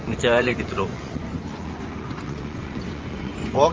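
Mahindra Bolero SLX DI's diesel engine idling as a steady low rumble, with a few spoken words about half a second in and again near the end.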